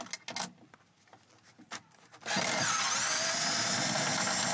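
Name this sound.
power drill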